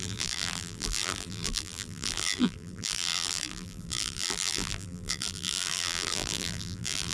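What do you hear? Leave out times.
Digging into the ground: an irregular run of scraping and chopping strikes, one after another.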